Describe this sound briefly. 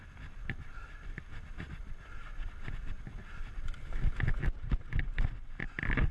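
Framed Alaskan fat-tire mountain bike riding dirt single track: a steady low rumble of tyres on the trail.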